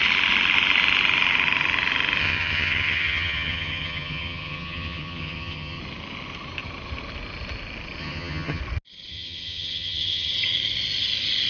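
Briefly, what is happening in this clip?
Regner Class A Climax live-steam model locomotive running past with a log train.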